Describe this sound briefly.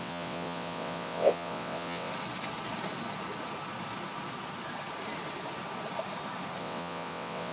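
Steady insect chorus with continuous high, faintly pulsing trills.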